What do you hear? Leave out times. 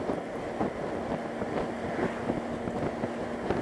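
Wind rushing over the microphone of a moving motorcycle, with the engine and road noise running steadily underneath.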